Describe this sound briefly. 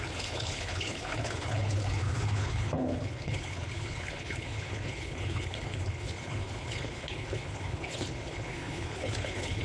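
Kitchen tap running a thin stream into a stainless steel sink while a plastic food container is scrubbed with a sponge and rinsed, with scattered small knocks of handling.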